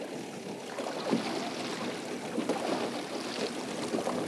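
Water lapping against a kayak hull on the open sea, with wind on the microphone.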